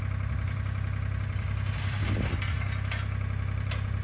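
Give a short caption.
An engine idling steadily.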